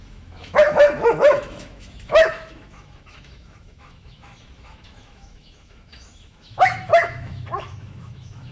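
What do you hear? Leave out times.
A dog barking in short bursts.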